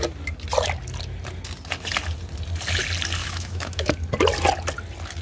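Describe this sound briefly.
Diluted root-stimulant solution poured from a small can onto the soil of potted saplings, several separate pours that splash and trickle into the mulch, with a few sharp knocks from handling the can.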